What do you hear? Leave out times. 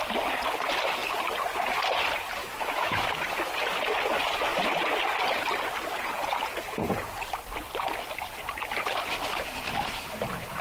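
Tissue rubbing and squeaking against a fogged car window as condensation is wiped off the inside of the glass, in irregular strokes that swell and fade.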